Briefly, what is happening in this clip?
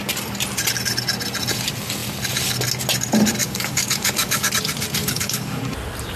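Knife blades scraping the hair off a scalded piglet's skin in quick, repeated strokes.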